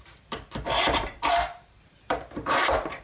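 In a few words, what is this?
wood scraping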